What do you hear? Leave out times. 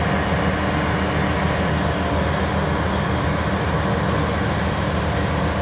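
LeeBoy 8500C asphalt paver and the dump truck backed up to its hopper, their diesel engines running steadily: a continuous low mechanical drone that stays at an even level throughout.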